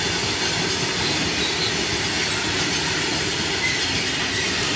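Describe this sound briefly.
Open-top freight wagons rolling past at close range: a steady rumble of wheels on the rails with short high wheel squeals.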